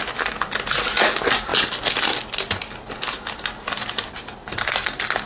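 A small cardboard cosmetics carton and its folded paper leaflet handled and unfolded: irregular paper crinkling and rustling with sharp little clicks.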